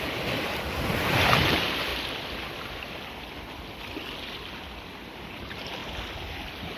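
Shallow sea surf washing and breaking close by: a surge of breaking water peaks about one and a half seconds in, then eases to a steady wash.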